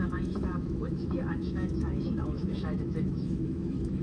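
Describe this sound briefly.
Steady low rumble inside the cabin of a Boeing 747-8 rolling out on the runway after landing and turning off to taxi, with its engines at low thrust and a steady low hum.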